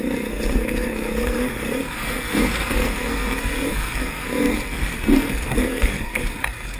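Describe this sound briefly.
Enduro dirt bike's engine running as it is ridden over a rough dirt and grass track, heard through a bike-mounted camera. Short knocks and clatter come from the bike over bumps.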